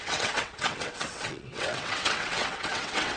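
Crumpled kraft packing paper being rustled and crinkled as it is pulled away by hand, a dense, irregular crackle that eases briefly near the end.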